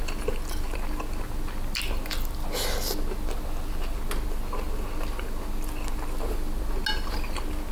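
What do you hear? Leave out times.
A metal spoon clinking and scraping against a plate a few times, with chewing in between, over a low steady hum.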